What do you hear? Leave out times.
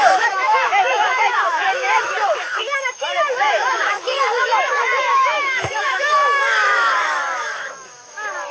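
Several children shouting and calling out over one another, a dense tangle of high voices rising and falling without clear words.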